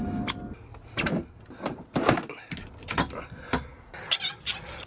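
Metal quick-connect hose fittings clicking and clanking as a garden hose and a pressure-washer spray gun are handled and coupled up: a string of short, sharp knocks at uneven intervals.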